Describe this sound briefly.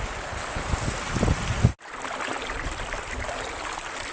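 Steady rushing of muddy floodwater pouring over a road, with wind buffeting the microphone as a low rumble.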